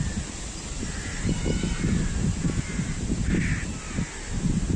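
Crows cawing a few times, the clearest call about three and a half seconds in, over a loud, uneven low rumble.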